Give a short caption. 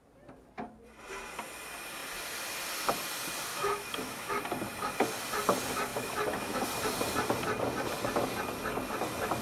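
12¼-inch-gauge steam locomotive built by the Exmoor Steam Railway hissing steam as it moves slowly off, with scattered clicks and knocks over the hiss.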